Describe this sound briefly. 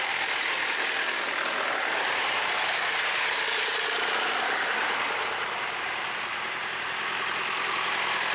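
Vintage tractors driving past one after another, their engines chugging. The sound swells as each tractor comes close and fades as it goes by, several times over.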